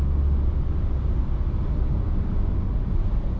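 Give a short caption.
Car driving along a road: a steady low rumble of engine and tyres.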